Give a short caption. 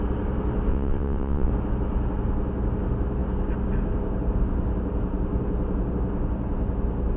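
Car driving, heard from inside the cabin: a steady low engine and road rumble.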